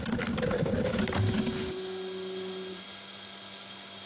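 A quick run of small plastic clicks and ticks as a small backlit plastic insert is handled and pushed into place in a 3D printer's toolhead cover. The clicks stop a little under 2 seconds in, leaving a faint steady hum.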